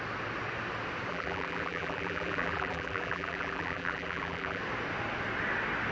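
Steady, loud, echoing din of an indoor water park hall, with rushing water and general background noise and no single sound standing out.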